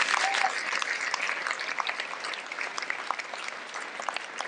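Audience applauding, many hands clapping at once, slowly dying down.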